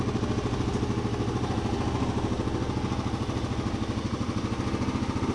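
Four-wheeler (ATV) engine running steadily at low revs, close to the microphone.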